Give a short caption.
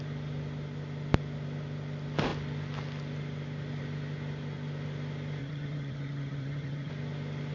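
Hampton Bay Callaway II ceiling fan running on its low speed, a steady low hum, with a few sharp clicks scattered through it.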